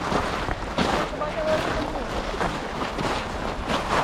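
Wind buffeting the microphone, a steady low rumble with gusty rushes, with faint voices in the background.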